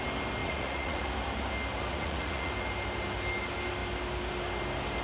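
Steady rushing background noise at an even level, with a faint high tone held through it.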